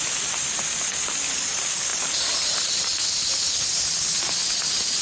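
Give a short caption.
A steady high-pitched hiss that shifts abruptly in tone several times, with scattered light knocks and taps through it.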